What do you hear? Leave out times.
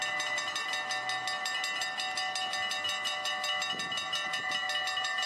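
Warning bells of a Dutch automatic half-barrier (AHOB) level crossing ringing rapidly as the barriers come down ahead of an approaching train.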